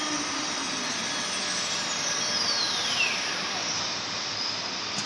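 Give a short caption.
Wood CNC router spindle winding down.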